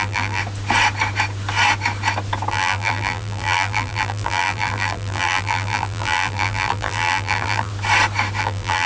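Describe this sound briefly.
A hand die in its die stock being worked back and forth on a rod clamped in a vice, taking a light extra cut on the outside thread of an insert.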